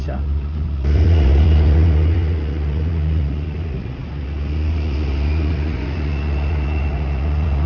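Steady low rumble of truck and vehicle engines running at the roadside, starting suddenly just over half a second in.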